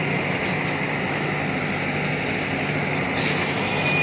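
Steady low machine hum over an even background noise, with no distinct events.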